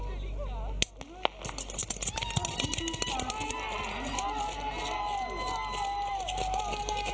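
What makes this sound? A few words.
starting gun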